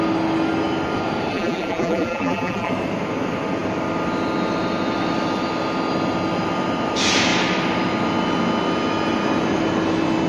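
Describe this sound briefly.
Steady machine hum with several steady tones from a CNC plasma and oxy-fuel gantry cutting machine in a factory hall, with faint high whines that waver.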